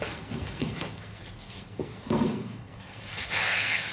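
Light taps and knocks of things handled on a wooden work table, one louder knock a little past two seconds in. Near the end comes a short rustle of paper towel as the table is wiped.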